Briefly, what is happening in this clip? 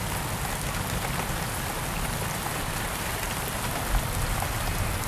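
Steady rain falling, a constant hiss full of fine drop ticks over a low rumble.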